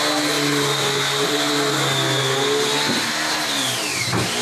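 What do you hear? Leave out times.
A motor running steadily with a high whine.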